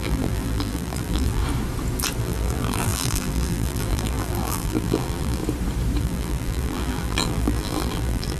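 Close-miked eating of a chocolate-glazed Oreo donut: wet chewing with sharp biting snaps, the loudest a little over one and a half seconds in, over a steady low hum.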